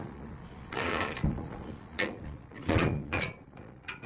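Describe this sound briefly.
Irregular knocks, clicks and rattles inside a metal horse trailer.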